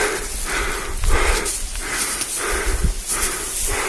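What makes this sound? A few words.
breathing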